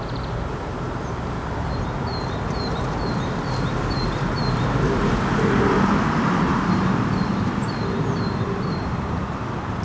Contención Island Day 71 inner west - Walking to the sounds of Contención Island Day 71 Tuesday March 16th
The Drive
Bright sunshine dazzles and
out of the wind
warms
Blue tits explore the nest box
that hangs in the elder
Bang thud tinkle
builders come and go
and windchimes
England, United Kingdom, 16 March 2021, 11:09